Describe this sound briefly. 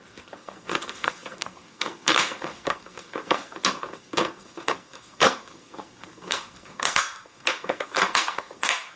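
Plastic screen bezel of an HP G71 laptop being pressed back onto the display lid by hand, its clips snapping into place in an irregular string of sharp clicks and plastic crackles.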